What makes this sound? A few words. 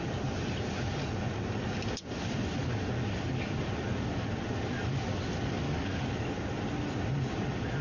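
dial tone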